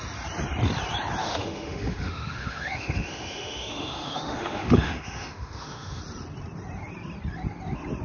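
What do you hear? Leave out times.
ARRMA Mojave 4S RC desert truck's brushless electric motor whining up and down again and again with the throttle as the truck slides and drifts across sandy dirt, tyres scrubbing and throwing grit.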